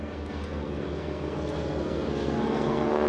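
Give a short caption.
Boeing Stearman biplane's radial engine and propeller droning steadily, growing louder throughout as the aircraft approaches.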